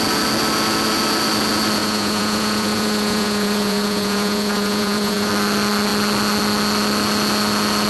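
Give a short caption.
Electric motor and propeller of a small FPV model airplane running steadily under power: a steady pitched hum with a high whine over rushing airflow.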